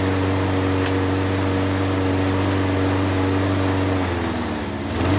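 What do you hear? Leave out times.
Toro GTS XL push mower's engine being pull-started just after an oil change: two rough pulls on the starter rope.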